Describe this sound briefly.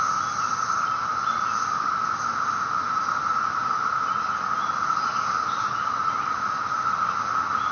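Chorus of 17-year periodical cicadas (Magicicada): a steady, unbroken high drone from many males calling at once.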